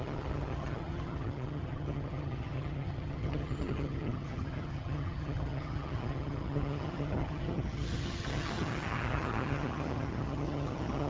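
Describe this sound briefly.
Wind rushing over the microphone of a moving bicycle, with motor traffic on the road alongside.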